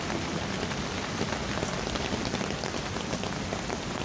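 Steady rain falling, with individual drops tapping sharply close by, more of them from about one and a half seconds in.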